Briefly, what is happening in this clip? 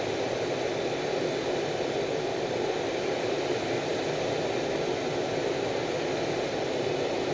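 Steady jet engine and airflow noise heard inside a fighter jet's cockpit in flight.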